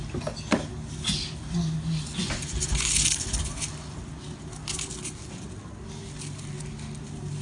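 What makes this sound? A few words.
hamster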